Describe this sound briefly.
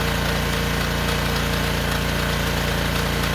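Honda engine of a gas pressure washer running steadily at one unchanging speed, driving the pump of a homemade hydro jetter while it jets a drain.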